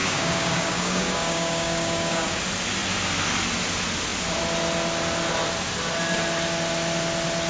Fuying Rd., Xinzhuang Dist., New Taipei City - the voice of the factory
Sound from Factory, Traffic Sound
Zoom H4n +Rode NT4